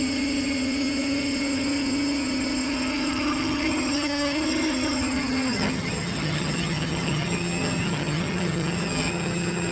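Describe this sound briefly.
Versacopter 280 quadcopter's electric motors and propellers whining at a steady pitch.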